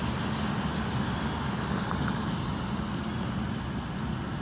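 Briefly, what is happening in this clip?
Ride-on miniature passenger train rolling past on its small-gauge track: a steady rumble and clatter of wheels that slowly fades as the train moves away.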